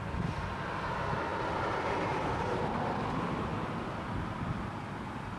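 Distant engine noise, a broad rushing sound that swells to a peak about halfway through and then fades, as of something passing by.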